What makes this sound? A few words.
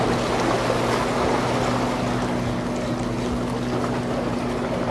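ocean waves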